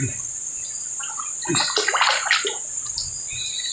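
Hooked fish splashing and thrashing at the water's surface as it is reeled in to the bank, with a quick run of splashes about two seconds in.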